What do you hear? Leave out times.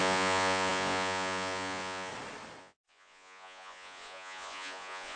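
Rushing water of a rocky mountain stream cascading over boulders.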